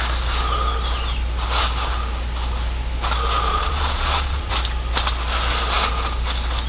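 Clear plastic wrapping crinkling and rustling in the hands as a small spinning reel is unwrapped, in irregular spells of crackle.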